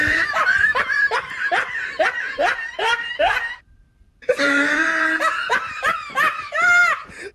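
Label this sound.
laughter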